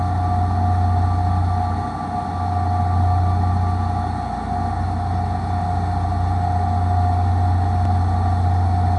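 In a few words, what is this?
boat motor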